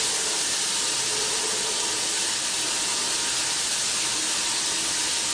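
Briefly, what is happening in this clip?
Shower running in a glass-walled stall: a steady, even hiss of water spray.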